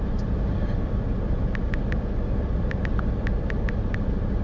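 Semi truck's diesel engine idling steadily. From about two seconds in, a run of quick, unevenly spaced clicks from a phone's on-screen keyboard as text is typed into a form.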